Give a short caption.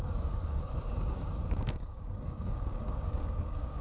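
Wind buffeting the microphone and road rumble while riding a racing bicycle at speed in a bunch, with a steady hum and scattered sharp clicks.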